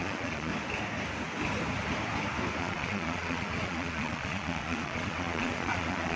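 A small cargo box truck's engine idling steadily: a low hum under a constant hiss of background noise.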